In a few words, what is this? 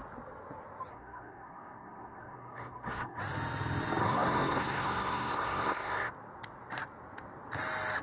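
drill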